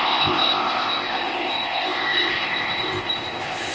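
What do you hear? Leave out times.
McDonnell Douglas MD-11F freighter's three turbofan engines running at taxi power: a steady jet whine with high held tones, growing louder as the jet turns toward the microphone.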